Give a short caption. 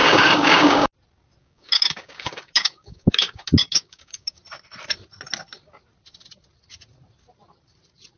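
Drilling machine running as a twist drill bores through a metal block.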